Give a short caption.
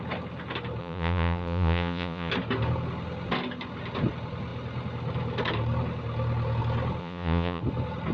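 JCB backhoe loader's diesel engine running under load while the backhoe digs, its note swelling again and again as the arm works, with scattered knocks and scrapes of the bucket in earth and stones.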